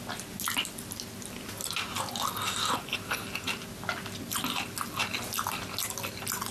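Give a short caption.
Close-miked eating sounds: mouthfuls of chicken biryani chewed with frequent short wet clicks and smacks of the mouth and fingers. A faint steady hum lies underneath.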